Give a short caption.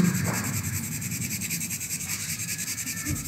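Pencil scratching and rubbing on drawing paper in short shading strokes.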